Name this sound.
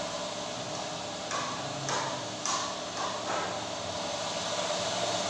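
spray gun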